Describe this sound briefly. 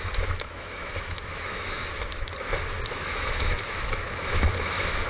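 Wind buffeting the microphone of a camera worn by a downhill skier, with a steady hiss of skis sliding over packed, groomed snow. The low rumble surges and drops in gusts as the skier's speed changes.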